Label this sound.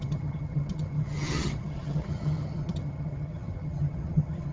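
clicks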